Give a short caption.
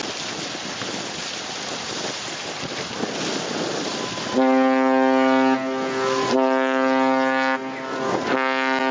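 Ship's horn of the Cunard liner Queen Mary 2 sounding one long, deep, steady blast.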